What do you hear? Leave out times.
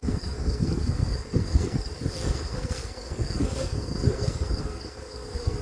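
Honeybees buzzing around an open hive, a steady hum, with a few light wooden knocks as a new frame is handled and lowered in among the others.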